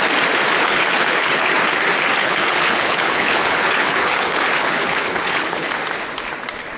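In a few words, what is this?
applause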